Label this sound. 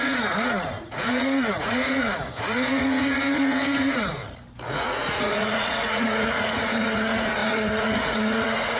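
blender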